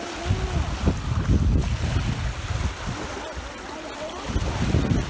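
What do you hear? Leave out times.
Small sea waves breaking and washing up the shore in a steady wash, with wind buffeting the microphone in gusts now and then.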